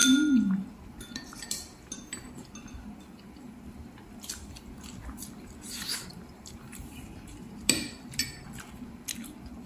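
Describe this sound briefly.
People eating army stew at the table: chewing and mouth noises, with scattered light clicks of spoons and chopsticks against bowls and the pan.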